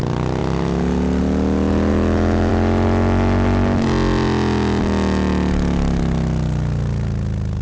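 Bajaj Pulsar N160's single-cylinder engine running at road speed, heard from the rider's seat, its pitch rising gently for about three seconds, then a short break about four seconds in, after which the pitch falls away.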